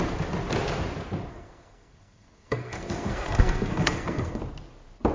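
Knocks and thuds in a room, fading to a hush about one and a half seconds in. A sudden thud about two and a half seconds in starts a second run of knocks, with another sharp thud near the end.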